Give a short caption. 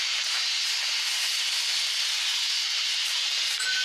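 Outdoor ambience of insects trilling and buzzing over a steady high hiss with scattered small clicks.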